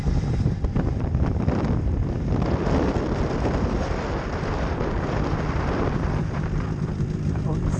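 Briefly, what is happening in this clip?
Snowmobile engines running, with wind buffeting the microphone.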